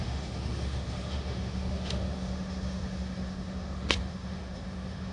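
Steady low outdoor rumble with a constant low hum, and a single sharp click about three and a half seconds in.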